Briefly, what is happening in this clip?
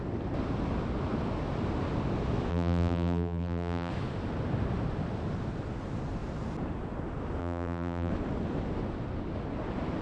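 Sea waves surging and breaking, with wind noise on the microphone.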